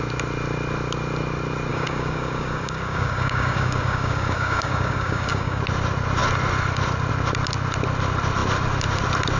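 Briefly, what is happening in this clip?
Honda CB150 Invicta motorcycle's single-cylinder four-stroke engine running on the move.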